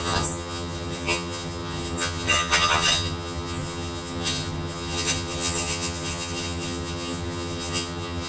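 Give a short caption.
Crunchy bacon bits being shaken from a plastic jar onto a salad: short bursts of rattling and light clicks.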